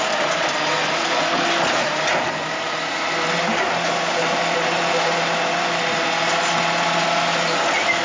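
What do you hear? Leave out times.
Volvo side-loader garbage truck running as it collects bins.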